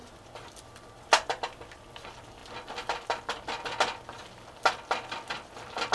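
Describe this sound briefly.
Wooden spoon stirring ground turkey and sweet potato in a skillet, scraping and tapping against the pan in short runs of quick clicks.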